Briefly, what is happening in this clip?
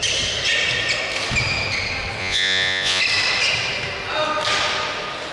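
Echoing sports-hall ambience during badminton play: scattered sharp hits of rackets on shuttlecocks from the courts, mixed with voices around the hall.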